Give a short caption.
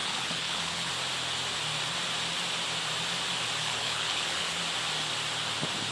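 Heavy rain hissing steadily, with the low, even hum of the loaded dump truck's diesel engine running slowly underneath.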